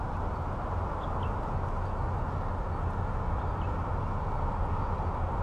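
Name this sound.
wind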